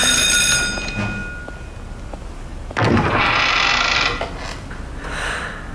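A bright chime rings out at once and fades away over about two seconds. About two and a half seconds in comes a sharp knock, followed by about a second of hiss.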